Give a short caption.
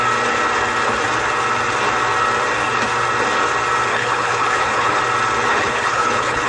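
Electric stand mixer running steadily at one speed while mixing bread-roll dough: a constant motor hum with a high steady tone, unchanged throughout.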